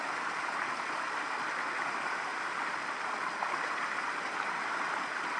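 A steady, even rushing hiss like running water, unchanging throughout, with no distinct handling sounds in it.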